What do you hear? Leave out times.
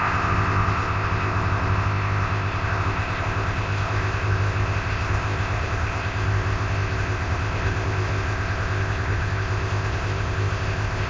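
Farm tractor engine running steadily while driving across the field.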